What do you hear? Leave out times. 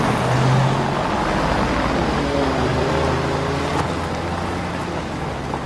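Car engine and tyre noise as a car pulls away and drives off, the pitch of the engine shifting as it goes.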